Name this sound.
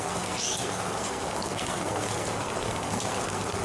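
rain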